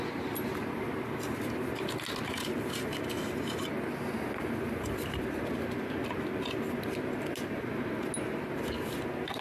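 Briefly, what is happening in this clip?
Light metallic clicks and taps as rusty bolts and a steel axle pin, just out of a vinegar soak, are handled and set down on paper towel, over a steady low background hum.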